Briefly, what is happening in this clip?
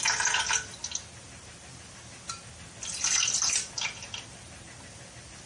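Liquid poured from a small metal jug into the metal pan of a dough-kneading machine in two short spells, splashing and dripping.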